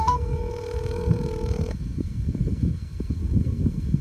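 Phone on speakerphone sounding a few quick rising beeps and then one long steady tone of about a second and a half, a call tone as a call is placed back. A low rumble runs underneath.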